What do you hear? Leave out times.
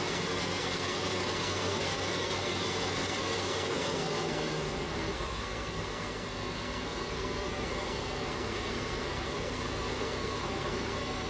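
Heavy earthmoving equipment's diesel engine running steadily.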